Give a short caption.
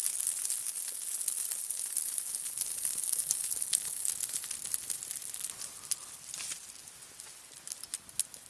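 Small campfire catching in a stone fire pit: tinder smoldering under thin kindling twigs that begin to burn.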